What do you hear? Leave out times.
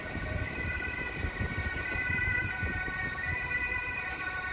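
GT8N articulated tram pulling out, giving off several steady high-pitched tones over a low rumbling running noise.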